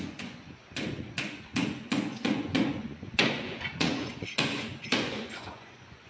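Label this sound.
knocks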